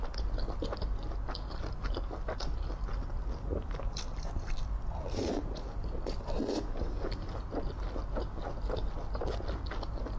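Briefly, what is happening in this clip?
Close-miked eating of black stinky tofu: steady chewing and small mouth clicks, broken by about five loud crisp crunching bites.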